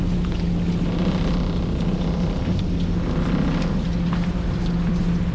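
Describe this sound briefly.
A fishing boat's engine running with a steady low hum, over wind and water noise.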